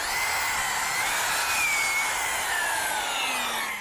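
Electric drill boring into a living tree trunk, the motor running at speed under load as the bit cuts into the wood. The motor's whine rises as it starts and falls in pitch near the end as the drill slows.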